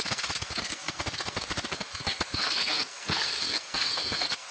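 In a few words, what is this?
angle grinder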